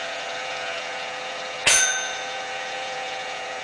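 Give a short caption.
Small electric motor running steadily, turning a train of laser-cut plywood gears with an even whir.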